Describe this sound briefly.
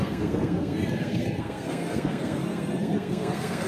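Wind buffeting the microphone over choppy seawater, with a low, steady boat-engine drone underneath.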